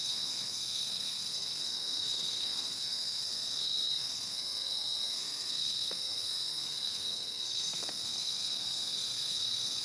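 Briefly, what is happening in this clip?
A steady chorus of crickets and other insects, several high-pitched chirring layers with a fast, even pulse.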